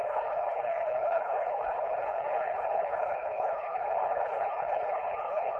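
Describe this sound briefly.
Yaesu FT-857D transceiver's receiver audio on the 40-metre band with the DSP noise reduction switched off: a steady rush of band noise. Brief Morse carrier whistles come and go and slide in pitch as the dial is tuned across them.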